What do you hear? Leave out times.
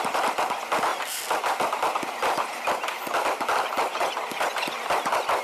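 Aerial fireworks going off in rapid succession: a dense, continuous run of sharp pops and crackles from many shell bursts and crackling stars.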